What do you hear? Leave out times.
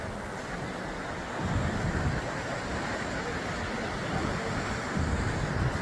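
Sea waves breaking and washing over rocks, with wind rumbling on the microphone.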